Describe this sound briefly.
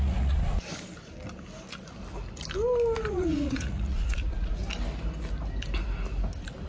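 A young child chewing a mouthful of rice close to the microphone, with many small wet mouth clicks.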